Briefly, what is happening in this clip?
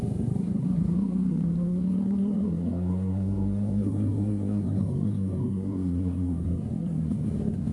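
Aprilia RS660's parallel-twin engine through a Mivv Delta Race exhaust, heard from on the bike while riding at a steady cruise.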